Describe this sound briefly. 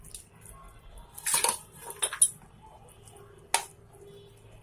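A metal spoon scraping and clinking against a stainless steel mixing bowl and a serving plate as puffed-rice bhel is spooned from bowl to plate, in irregular scrapes and clinks.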